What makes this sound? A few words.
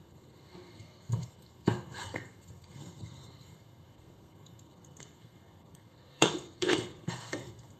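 spoon and pan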